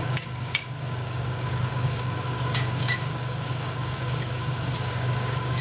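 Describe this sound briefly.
Lobster and vegetables sizzling on a teppanyaki steel griddle, with scattered sharp clicks and scrapes of the chef's knife and spatula against the steel, over a steady low hum.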